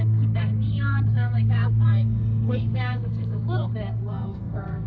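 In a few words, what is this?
vehicle engine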